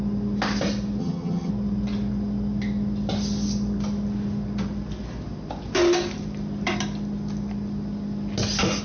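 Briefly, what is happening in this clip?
Kitchen clatter of dry oven-ready lasagna noodles and utensils knocking against a baking pan: scattered sharp clicks and knocks.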